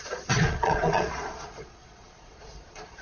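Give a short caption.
Kitchen clatter.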